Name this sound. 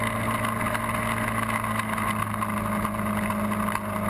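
outboard motor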